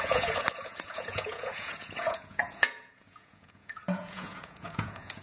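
Water poured from a jug into a kadhai of soaked moong dal, running for about three seconds and tapering off. Then a short quiet, with a sharp knock near the end.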